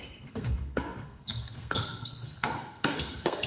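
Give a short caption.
Pickleball play in a gymnasium: sharp pops of paddles hitting the plastic ball and the ball bouncing on the hardwood floor, echoing in the hall.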